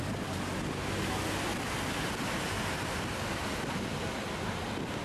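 Steady rushing noise of wind buffeting the microphone over breaking surf, with no separate events.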